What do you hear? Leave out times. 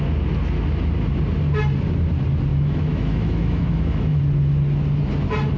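Scania K310IB bus diesel engine heard from inside the cabin, running steadily as the bus pulls away and drives, its note shifting as it accelerates. A few short horn toots cut in along the way.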